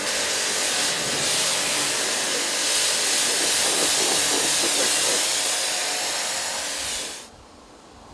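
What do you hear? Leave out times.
Pressure-washer jet rinsing snow foam off a car's lower bodywork and sill: a loud, steady hiss of spray striking wet paint and the ground.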